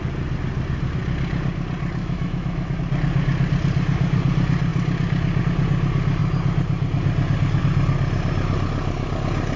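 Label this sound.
diesel locomotive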